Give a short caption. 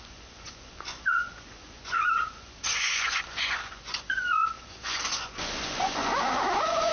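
Spotted genet vocalizing.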